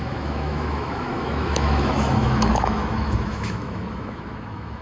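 Low motor-vehicle engine rumble that swells about one and a half seconds in and fades toward the end, with a few light clicks near the middle.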